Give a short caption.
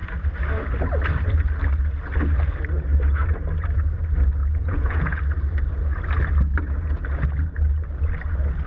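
Water rushing and splashing along the hulls of a Dart catamaran sailing at speed, over a steady heavy rumble of wind buffeting the hull-mounted camera's microphone.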